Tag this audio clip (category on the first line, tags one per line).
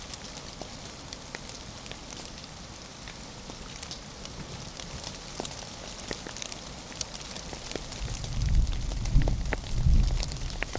Soundscapes > Nature
Storm
Lightning
Thunderstorm
Weather
Rain
Thunder